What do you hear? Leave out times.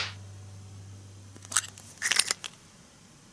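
Plastic toy capsules and the foil-wrapped chocolate egg inside being handled and pulled apart: short crinkling and small plastic clicks in clusters.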